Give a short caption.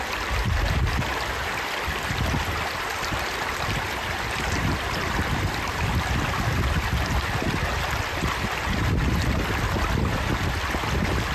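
A shallow, rocky woodland stream babbling steadily over stones.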